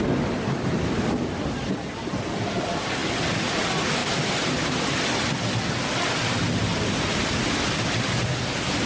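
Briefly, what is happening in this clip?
Heavy tropical downpour, with water pouring off a roof edge and splashing onto a wet tiled patio: a loud, steady rush.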